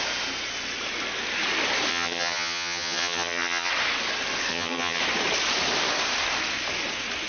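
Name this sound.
surf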